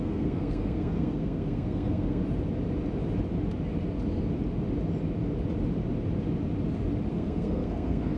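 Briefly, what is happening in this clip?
Airliner cabin noise heard from a window seat over the wing: jet engines and airflow making a steady low drone during the descent.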